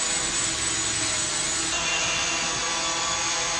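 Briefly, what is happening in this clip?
Quanser Qball quadrotor's four propellers spinning in flight: a steady hum made of several fixed tones.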